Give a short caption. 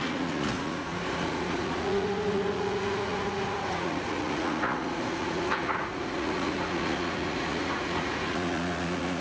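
Hitachi ZX800 excavator's diesel engine running steadily at working speed.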